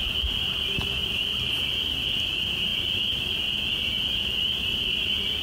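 A faint chorus of spring peepers, their high peeps blending into one steady high-pitched trill. A single faint tap about half a second in.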